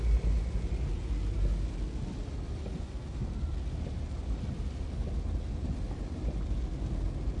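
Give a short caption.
Steady low rumble of a car in heavy rain, heard from inside the cabin through an open window.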